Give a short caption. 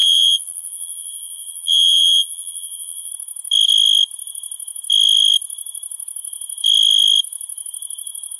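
Crickets chirping at night.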